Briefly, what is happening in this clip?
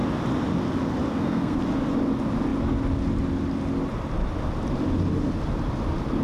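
Motor yachts' engines running as the boats pass at speed, with the wash of their hulls through the water and wind on the microphone.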